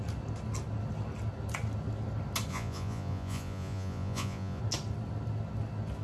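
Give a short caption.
Close-up mouth sounds of a person eating fried chicken by hand.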